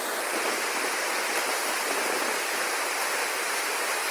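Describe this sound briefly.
Steady rush of Platte River whitewater pouring over a standing wave at a river surf park.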